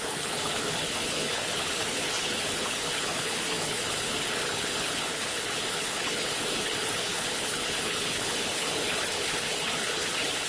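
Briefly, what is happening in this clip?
Fish deep-frying in a wok of hot oil, a steady dense sizzle, over a steady mechanical drone from the kitchen's wok burner and extraction hood.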